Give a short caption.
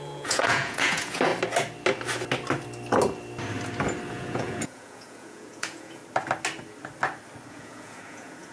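Plastic lunch containers, their lids and a knife clicking and knocking as fruit is cut and packed into lunch boxes and the boxes are stacked into an insulated lunch bag.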